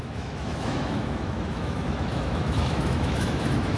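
Motorcycle engines running in a parking garage, a continuous low rumble echoing off the concrete and growing slightly louder.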